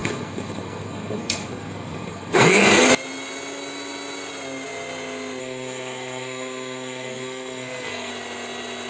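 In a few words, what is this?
mixer grinder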